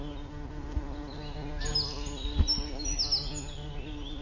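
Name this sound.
insects and birds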